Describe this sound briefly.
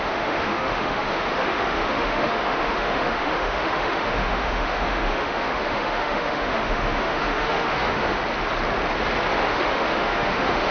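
Steady rushing-water ambience: an even, unbroken hiss with no separate drops, splashes or other events.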